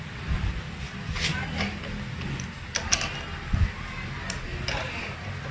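Scattered light metal clicks and taps as a T-handle socket wrench is fitted to and turns the bolts of a scooter's front brake caliper.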